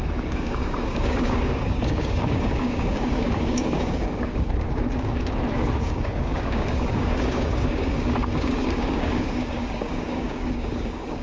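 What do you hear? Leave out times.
Mountain bike rolling fast down a rough, rocky downhill trail: continuous rattle and tyre noise over the ground, with a steady drone throughout and rumble of wind on the camera microphone.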